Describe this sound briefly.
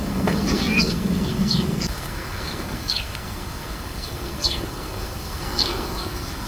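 Small birds chirping on and off, short high calls scattered throughout.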